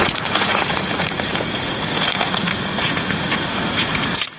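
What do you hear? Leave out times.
Camera handling noise: scattered crackles and sharp clicks over a steady hiss.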